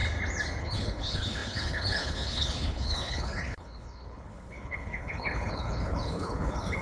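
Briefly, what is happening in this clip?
Birds chirping in many short, quick calls, some high and some lower and trilled.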